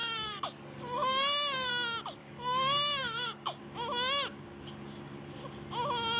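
Newborn baby crying: four wails in quick succession, each rising and then falling in pitch, then a pause of about a second and a half before a fifth wail near the end.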